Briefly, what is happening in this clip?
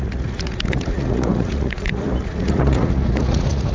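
Mountain bike tyres running through shallow floodwater on a paved trail, a steady loud splashing hiss.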